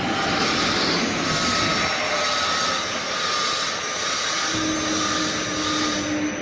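Automatic chapati and naan making machine running: a steady mechanical hum and hiss from its motors and heated rotating baking plate, with short bursts of higher hiss about half a second in and near the end.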